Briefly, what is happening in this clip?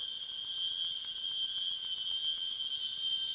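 Tropical rainforest insect chorus: a steady, shrill, high-pitched drone that does not let up, with faint ticks beneath it.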